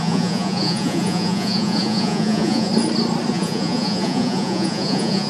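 Crickets trilling steadily at a high pitch, with short, irregular brighter pulses at the same pitch through it.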